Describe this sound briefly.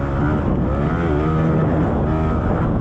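Dirt bike engine revving as the bike is ridden.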